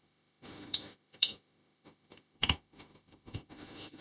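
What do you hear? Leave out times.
Allen key turning an AR-15 pistol grip screw down onto its toothed star washer.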